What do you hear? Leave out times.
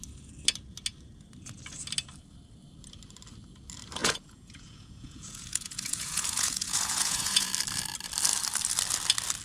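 Electric RC rock crawler on Vitavon Ryft axles crawling over rock: a low drivetrain hum with tyres and links clicking and scraping on stone.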